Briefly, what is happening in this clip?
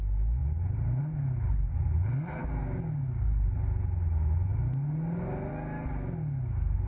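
6.4-litre 392 Hemi V8 being revved, its pitch rising and falling several times.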